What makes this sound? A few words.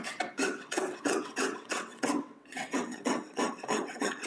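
jeweller's saw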